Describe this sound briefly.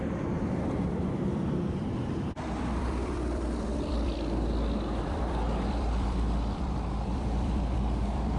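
Steady outdoor wind and road-traffic noise.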